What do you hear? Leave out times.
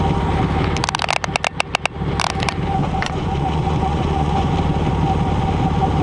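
Touring motorcycle running steadily at road speed.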